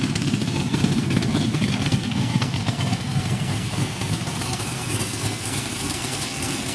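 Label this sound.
car engine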